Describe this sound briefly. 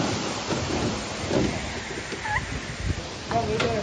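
Waterfall spray pouring and splashing onto the water around a rowboat, a steady rushing hiss.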